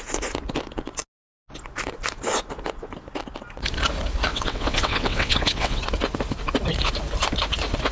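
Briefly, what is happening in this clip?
Eating sounds: crisp crunching bites and chewing of chocolate-coated ice cream bars.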